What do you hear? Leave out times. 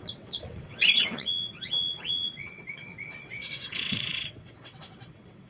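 Birds of a mixed lovebird and quail aviary chirping and calling over one another.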